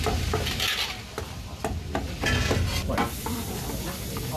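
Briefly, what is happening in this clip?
Food sizzling as it fries.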